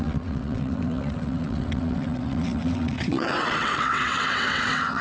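Wind rumbling on the microphone with a steady low hum underneath; about three seconds in, a loud, breathy, high shriek rises over it and breaks into short falling cries at the very end.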